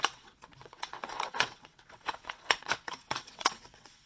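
Fingers pressing and tearing open a perforated cardboard door on an advent calendar: a run of irregular sharp crackles and snaps, the loudest snap just at the start.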